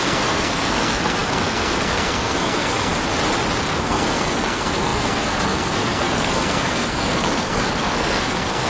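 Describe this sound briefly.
Steady rush of wind and running noise from a moving passenger train, with the microphone held out of the carriage window.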